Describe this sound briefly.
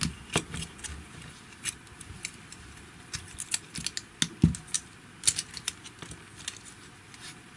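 Irregular small clicks and knocks of plastic parts being handled, as the cable end and circuit board of a GHD Platinum hair straightener are worked into the arm's plastic housing by hand.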